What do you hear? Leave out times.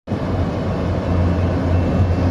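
Yanmar AW70 combine harvester running steadily while harvesting: a loud, even engine and machinery drone with a deep hum.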